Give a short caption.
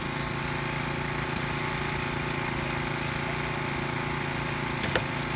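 Small engine of a hydraulic rescue-tool power unit running steadily at an even pitch, driving the hydraulic jaws used to free a trapped person from a wrecked car.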